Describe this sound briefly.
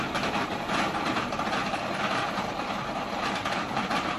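Food processor motor running in its small bowl, blitzing dried apricots, garlic, chili flakes, lime juice and oil into a paste. A brief pulse comes first.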